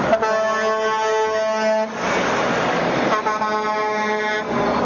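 Semi-truck air horn blown in two long blasts, each about a second and a half, over steady truck engine and road noise.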